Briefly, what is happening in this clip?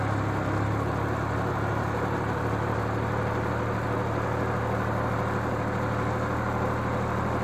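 Engine of a 4x4 off-road vehicle running steadily as it drives slowly over a rough dirt forest track.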